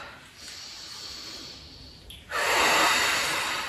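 A woman breathing hard during a resistance-band exercise: a faint breath trailing off at the start, then one longer, louder breath beginning about two and a half seconds in.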